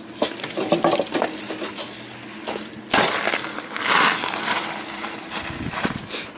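Bicycle ridden over loose gravel close to the ground: scattered clicks and crunches, a sharp knock about three seconds in and a loud gravel crunch about a second later.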